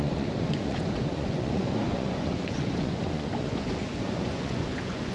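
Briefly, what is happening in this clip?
Strong gusting wind buffeting the microphone over choppy water slapping against the boat.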